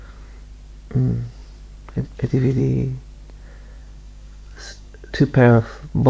Hatfield Street
Listen to this, while you are walking to somewhere nice.
United Kingdom, European Union, 16 May 2010